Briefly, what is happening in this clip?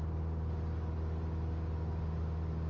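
Cessna 172's piston engine and propeller droning steadily in cruise flight, heard inside the cabin, with no change in pitch or level.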